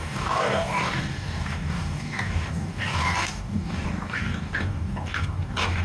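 Ragi (finger millet) batter poured into boiling water in an aluminium kadai while a metal spoon stirs it: liquid sloshing, with irregular clicks and scrapes of the spoon against the pan.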